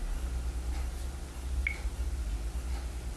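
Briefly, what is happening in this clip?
Steady low rumble of background noise.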